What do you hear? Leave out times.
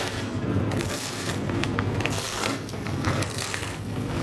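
Polyethylene fabric column form being torn and peeled off a concrete column, the plastic crackling and rustling in repeated loud bursts. A low steady hum runs underneath.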